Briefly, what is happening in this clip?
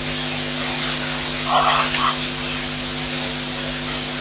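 Steady hiss and electrical mains hum from a live webcam's audio feed.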